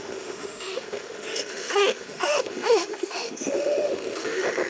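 Dolphins calling underwater: many brief high whistles sweeping up and down, with click trains and a buzzing pulsed call near the end. Under them runs a steady low rush of water on the camera's microphone.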